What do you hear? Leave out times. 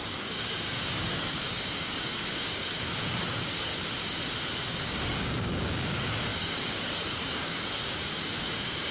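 Flexwing microlight's engine running at takeoff power, steady and loud under a heavy rush of wind over the open-cockpit microphone, through the takeoff roll and climb-out.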